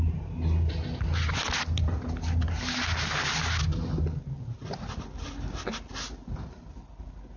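Handling noise on a phone's microphone as the phone is tipped and moved: a few knocks, then a rustling rub about three seconds in, over a low hum that pulses about twice a second.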